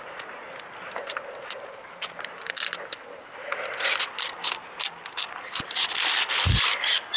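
Sweet potato vines and leaves rustling and scraping as they are handled, in scattered small crackles that grow busier in the second half, with one dull thump about six and a half seconds in.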